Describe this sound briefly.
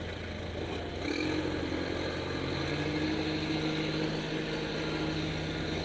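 John Deere 310D backhoe loader's diesel engine running as it drives with a load in the front bucket.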